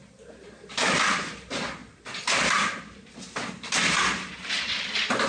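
Hand-operated underfloor-heating staple tacker being pressed down to drive clips over PEX heating pipe into the insulation board, four sharp clacking strokes about a second and a half apart.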